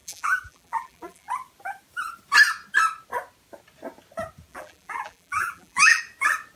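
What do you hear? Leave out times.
Two-week-old puppies squeaking and whimpering in many short, high cries.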